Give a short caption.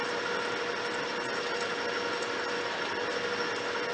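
Lathe drilling a 7/16-inch hole in a spinning metal part: the spindle and drill cutting steadily under flood coolant, a constant machine noise with a steady whine.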